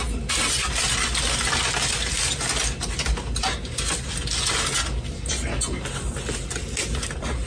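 Irregular crinkling and rustling of food wrappers with light clicks as takeout food and containers are handled.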